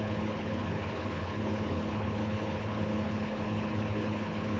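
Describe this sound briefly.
Steady, unchanging hum with a few fixed tones inside the car of a 1979 Otis hydraulic lift travelling down between floors.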